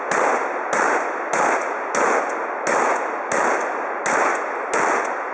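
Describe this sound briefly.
Manual-action shotgun fired in a rapid string.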